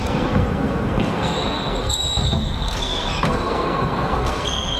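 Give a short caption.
Handball rally on an indoor hardwood court: a rubber handball struck by gloved hands and bouncing off the walls and floor, heard as a few sharp knocks. There are also short high squeaks of sneakers on the wooden floor.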